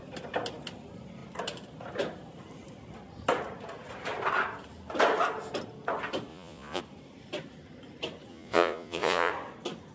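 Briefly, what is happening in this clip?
Irregular hammering in a bus-body workshop.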